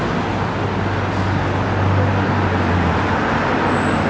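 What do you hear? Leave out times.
Steady road traffic noise from passing vehicles.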